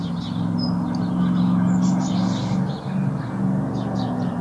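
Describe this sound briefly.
Birds calling and chirping: many short, high calls.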